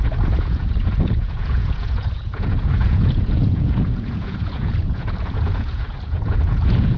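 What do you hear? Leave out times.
Water rushing and splashing along and behind a moving stand-up paddleboard, with gusty wind buffeting the microphone.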